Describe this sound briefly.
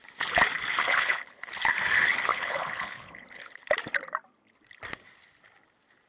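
Water splashing and sloshing against a windsurf board and its onboard action camera as spray and chop hit it.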